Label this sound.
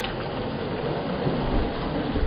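river rapids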